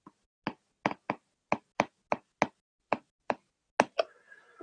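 Plastic-tipped stylus tapping and clicking on a tablet's glass screen during handwriting: about a dozen light, sharp taps at uneven intervals.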